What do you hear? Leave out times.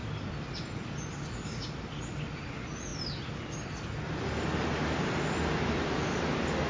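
Small birds chirping in quick, high calls over a steady low background hum.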